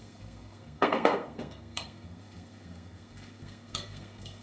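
Metal spoon clinking and scraping against a glass mixing bowl as a thick egg-and-cheese mixture is stirred, with one loud clatter about a second in and smaller clicks near the end.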